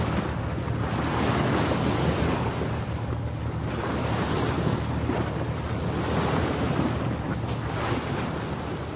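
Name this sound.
surf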